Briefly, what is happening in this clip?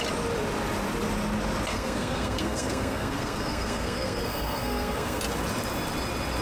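Steady street traffic noise, with a few short sharp clicks.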